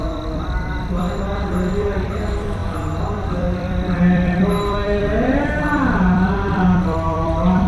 台北市中山區圓山里 - Standing next to the temple
Standing next to the temple, Temple chanting voices, Aircraft flying through, Birds singing, Binaural recordings, Zoom H4n+ Soundman OKM II